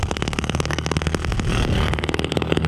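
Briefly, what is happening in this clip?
Eachine ET5 miniature single-cylinder four-stroke petrol engine running, a quick, even train of firing pulses whose speed rises and falls several times. The engine is new and not yet broken in, and it is still being set up to run properly.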